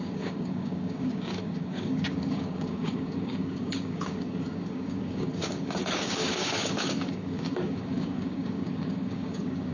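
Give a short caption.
Aluminium foil crinkling and crackling as the foil-lined air fryer basket of crisp fried fish is handled.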